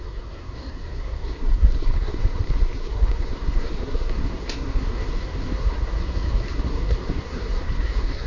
stilte ? met de trein op de achtergond
Leiden, The Netherlands, 2 September 2011